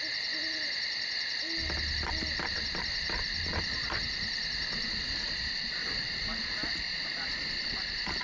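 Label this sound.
insect chorus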